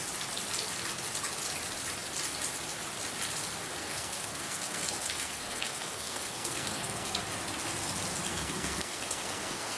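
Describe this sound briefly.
Steady rain falling, a continuous hiss with a dense patter of drops.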